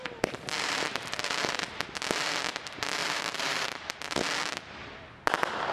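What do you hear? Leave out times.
Aerial fireworks bursting overhead in a dense, rapid crackling and popping.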